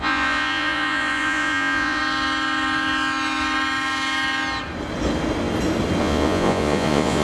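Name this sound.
freight train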